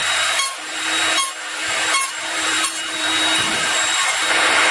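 Table saw running while its blade nibbles out the waste between two kerfs to clear a box-joint socket: a steady motor hum and blade hiss, with several short cutting passes in the first three seconds, then a steadier, slightly louder run.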